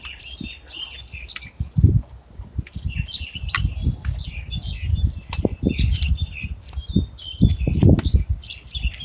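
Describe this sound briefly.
Small birds chirping and twittering in quick bursts, pausing briefly a couple of times. Irregular low rumbles and thumps on the microphone come and go underneath.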